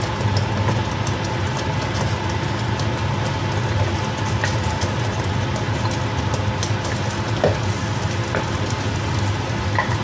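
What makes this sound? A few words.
frying pan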